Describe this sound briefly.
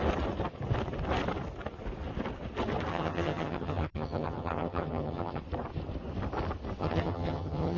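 Strong wind buffeting the microphone in gusts that rise and fall, with two brief dropouts.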